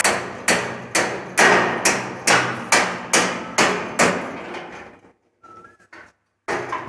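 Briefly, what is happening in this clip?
Hammer blows on the metal end bracket of a steel rolling shutter, with the corrugated shutter rattling and ringing.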